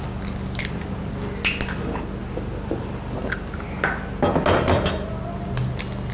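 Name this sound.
egg beating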